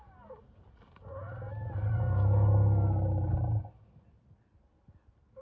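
Asian elephants rumbling to each other: a higher call gliding down at the start, then a long, loud, deep rumble from about one to three and a half seconds in, and another rumble with a rising note near the end.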